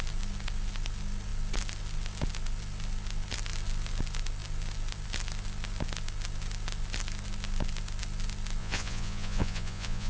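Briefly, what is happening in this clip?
Stylus riding the run-out groove of a vinyl LP spinning at 33⅓ rpm.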